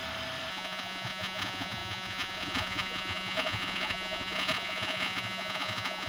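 Workshop machinery running steadily, with a constant whine over a low, engine-like throb, a little louder in the middle.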